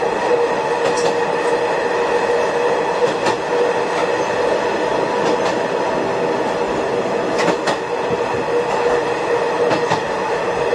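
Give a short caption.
Shigaraki Kohgen Railway SKR500 diesel railcar running along the line, heard from inside the car.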